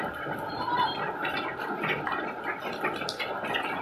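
Hail mixed with rain pelting a wet road: a dense, steady patter of many small impacts.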